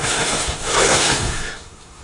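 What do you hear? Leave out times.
Foil-wrapped trading card packs and their cardboard hobby box being handled: irregular crinkling and rustling with short clicks and taps as the packs are pulled out and stacked.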